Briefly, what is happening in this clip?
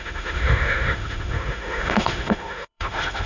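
Dogs playing.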